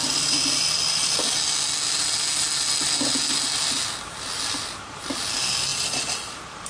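Small electric motor of a two-AA-battery toy torpedo running with a high whine as it spins the propeller. It drops out about four seconds in, runs again and stops near the end. The motor is rubbing against something inside the hull because it was pushed in too far.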